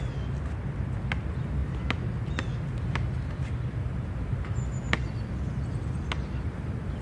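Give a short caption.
Outdoor park ambience.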